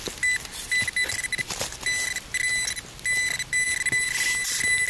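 Metal detector beeping at one steady high pitch, in repeated on-off stretches from short blips to about a second long, signalling buried metal in the dig hole. A few sharp knocks from digging fall among the beeps.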